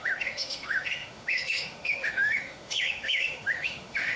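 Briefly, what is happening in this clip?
Curve-billed thrasher singing: three long bouts of rapid, varied phrases.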